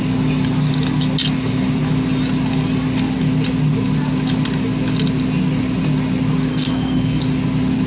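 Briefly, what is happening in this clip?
Hard plastic Lego Bionicle parts clicking a few times as the figure is handled and its pieces refitted.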